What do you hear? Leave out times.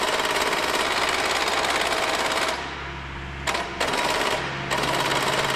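Industrial machinery.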